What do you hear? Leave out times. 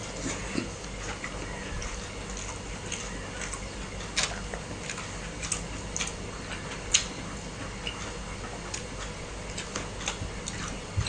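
Fingers mixing and scraping rice across a metal plate while eating by hand: faint, irregular clicks and scrapes of skin and rings on metal, with some chewing.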